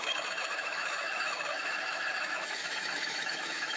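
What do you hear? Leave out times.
A power drill boring a hole in a metal plate: a steady, loud grinding whir with a high squeal from the cut.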